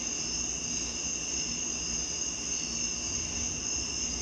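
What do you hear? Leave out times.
Night insects, cricket-like, trilling steadily in several high, fast-pulsing tones over a low, even hiss.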